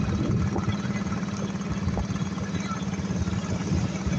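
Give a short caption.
Road traffic at close range: motorcycle and small pickup-truck engines running.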